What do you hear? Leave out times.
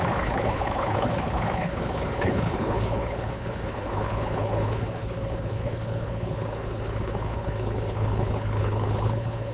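An Eicher 485 tractor's diesel engine and a JCB backhoe loader's diesel running together as the tractor hauls away a soil-loaded trolley.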